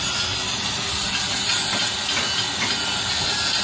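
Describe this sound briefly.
Electric angle grinder with an abrasive disc working over a welded steel wheel rim: a steady harsh hiss of the disc on metal, with a few light clicks.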